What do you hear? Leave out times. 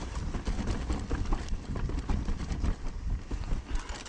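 Mountain bike being ridden along a dirt trail: tyres running over the ground, with the bike's chain and frame rattling and clattering over bumps and wind rumbling on the camera microphone.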